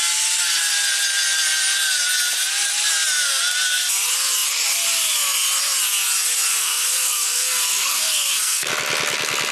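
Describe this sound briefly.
An angle grinder with a sanding disc whines against a wooden board, its pitch wavering as it is pressed into the wood.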